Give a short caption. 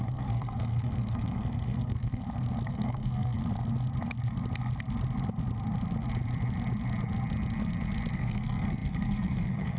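Wind rushing over the microphone of a bicycle-mounted action camera riding in a racing bunch: a loud, steady low rumble, with road and tyre noise underneath.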